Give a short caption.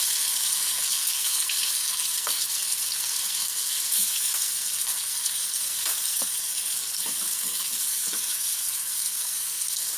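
Marinated fish steaks shallow-frying in hot oil in a pan: a steady sizzle with scattered crackles and spits.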